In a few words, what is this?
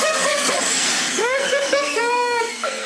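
vacuum cleaner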